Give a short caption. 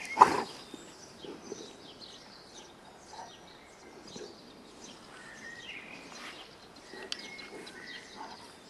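Songbirds chirping in short calls, with a few sharp knocks.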